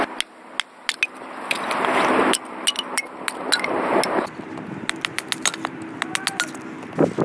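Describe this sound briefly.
Axe splitting pine kindling: sharp wooden knocks and cracks as the blade strikes and splits small sticks.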